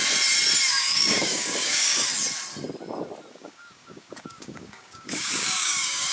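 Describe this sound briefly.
Electric angle grinder working along a rusty steel beam, its motor whine wavering as it bears on the metal.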